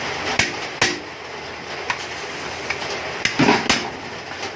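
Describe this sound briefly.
Sharp, irregular metal knocks and taps on a steel motorcycle muffler canister as its cut section is worked loose by hand.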